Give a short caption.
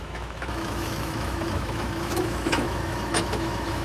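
A truck engine running steadily.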